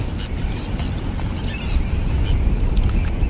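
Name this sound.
birds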